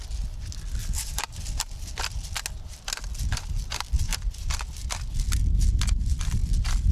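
Hand-twisted pepper mill grinding peppercorns: a quick, uneven run of sharp crunching clicks. Wind buffets the microphone underneath with a low rumble that grows louder near the end.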